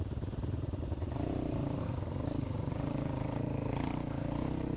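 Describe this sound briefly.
Dirt bike engine running close by under load, chugging at low revs.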